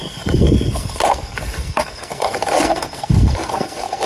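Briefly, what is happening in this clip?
Irregular knocks, clicks and clatters close to the microphone, with low thumps between them, like gear being handled.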